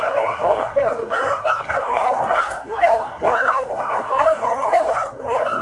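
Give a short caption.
A pack of dogs, beagles among them, barking and yipping all at once, many calls overlapping without a break.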